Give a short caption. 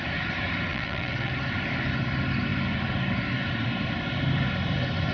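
Class 060-DA (LDE 2100) diesel-electric locomotive, Sulzer-engined, running with a steady engine drone as it hauls a freight train slowly forward.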